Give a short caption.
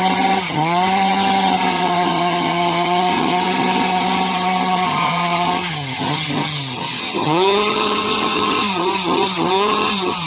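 Two-stroke Stihl chainsaw at full throttle, cutting through the trunk of a ketapang (tropical almond) tree.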